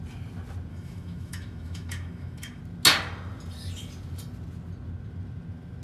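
Locking welding C-clamp being handled and snapped onto steel plates on a steel welding table: a few light metal clicks and one loud metallic clank about two and a half seconds in, over a low steady hum.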